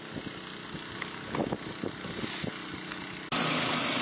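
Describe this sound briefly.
Irregular crinkling and knocking of the plastic dam sheeting being handled.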